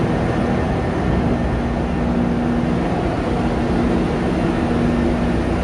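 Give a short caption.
A ship's engine-room machinery running: a steady, unbroken drone with a few low hums held over it.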